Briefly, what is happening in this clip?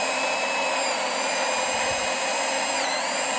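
Small electric motor of a model Wood-Cutter 650 saw head on an RC excavator running steadily while cutting a log, its whine dipping briefly in pitch several times as the blade takes load.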